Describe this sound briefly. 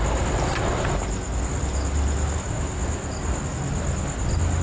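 A cricket trilling steadily at a high pitch, a fast even pulsing that never breaks, over a low, distant rumble.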